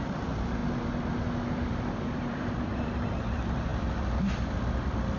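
Heavy diesel machinery, an excavator and a dump truck, running steadily with an even engine drone.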